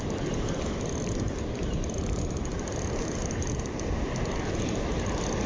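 Spinning reel being wound steadily to bring in a hooked fish, over a steady rush of surf.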